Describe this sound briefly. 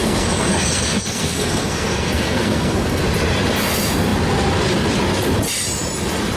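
Bessemer and Lake Erie steel ore hopper cars rolling steadily past at close range: a continuous loud rumble and clatter of wheels on the rails.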